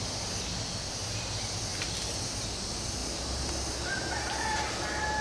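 A rooster crowing once, a held call about four seconds in that lasts just over a second, over a steady high hiss.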